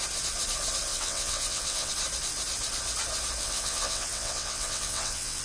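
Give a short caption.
Pencil scratching faintly on sketchbook paper in short strokes as strands of hair are drawn.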